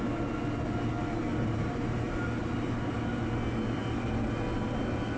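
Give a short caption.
London Underground District line train running between stations: a steady rumble of wheels on track with electric traction motor whine that slowly shifts in pitch.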